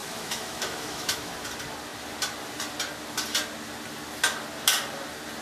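A long metal spoon stirring and knocking against a stainless steel brew kettle of boiling wort, with about eight sharp clinks spread through the stirring. Under it a propane burner runs with a steady rushing hum.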